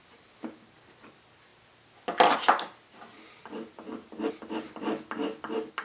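Metal hand tools working on mahogany: side cutters gripping and levering at an old nail, with one short, sharp scrape about two seconds in. Then a steel blade scrapes residue off the wood in short, quick strokes, about three a second.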